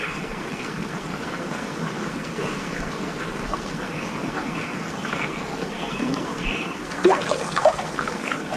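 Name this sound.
river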